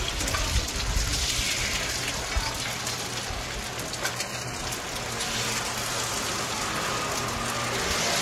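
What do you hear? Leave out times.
Eggs and thin wrappers sizzling on a flat steel griddle in a steady hiss, with a few brief scrapes and taps of metal spatulas on the plate.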